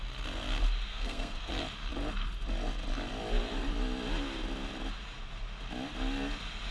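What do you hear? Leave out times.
Dirt bike engine heard from the rider's helmet camera, revving up and dropping back over and over as the bike accelerates and shifts along the track. A steady low buffeting of wind on the microphone sits underneath, with knocks and rattles as the bike goes over bumps.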